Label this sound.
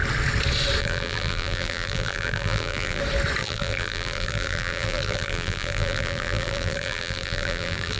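kayak paddling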